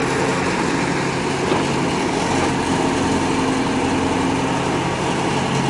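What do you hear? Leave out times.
Diesel engine of a Case backhoe loader running steadily while its hydraulic backhoe arm works, loading soil into a tractor trolley.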